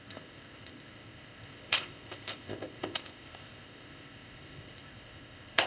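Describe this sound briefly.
Small clicks and knocks of plastic parts and hand tools being handled and set down on a workbench.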